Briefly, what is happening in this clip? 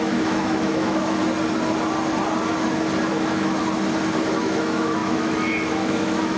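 CNC lathe running with a steady hum holding two low tones over a constant hiss, while hard-turning forged steel with a CBN insert.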